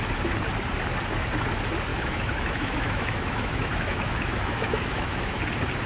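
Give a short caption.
Heavy mountain stream: a steady, even rush of flowing water that does not change.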